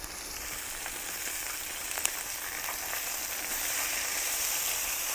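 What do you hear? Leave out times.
Raw pork sausages and oiled vegetables sizzling in a large round pan over a wood fire, turned over with a wooden spatula.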